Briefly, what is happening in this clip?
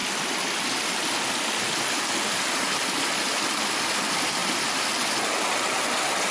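Shallow rocky stream rushing over stones and small rapids.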